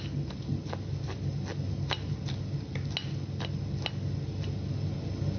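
Lemon juice and baking soda foam fizzing, its bubbles popping in small irregular ticks, about one or two a second, over a steady low hum.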